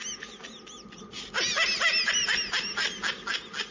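Laughter: a long run of rapid ha-ha pulses begins about one and a half seconds in and fades toward the end.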